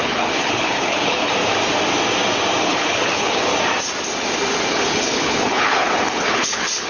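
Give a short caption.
Square-bottom paper shopping bag making machine running: a steady, loud mechanical clatter of its conveyors, rollers and folding stations, with a few sharp clicks scattered through it.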